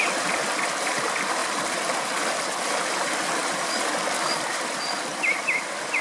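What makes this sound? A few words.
stream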